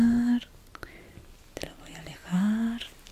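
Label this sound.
whispering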